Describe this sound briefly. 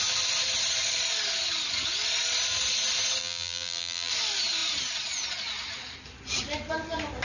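Corded electric drill spinning a steel cable inside a motorcycle exhaust header pipe to scour out carbon.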